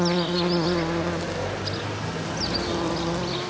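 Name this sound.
bumblebee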